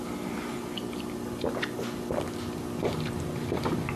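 A man gulping down leftover beer from the bottle: four faint swallows about two-thirds of a second apart, starting a little over a second in.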